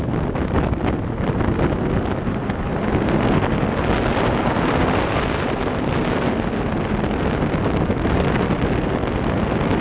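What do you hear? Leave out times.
Wind rushing over the microphone of a camera mounted on a Yamaha R1 sport bike at riding speed. The bike's inline-four engine runs steadily underneath, its pitch wavering slightly.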